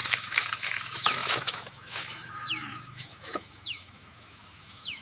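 Steady high-pitched drone of insects, with a bird repeating a short falling whistle about once a second, and a few faint clicks.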